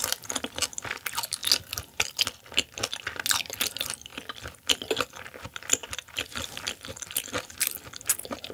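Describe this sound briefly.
Close-miked wet chewing and mouth sounds of someone eating raw silver pomfret (butterfish) sashimi: a dense, continuous run of small clicks and smacks.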